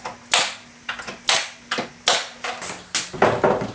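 Pneumatic brad nailer firing three nails, about a second apart, into a wooden cleat, each shot a sharp crack, with small clicks between.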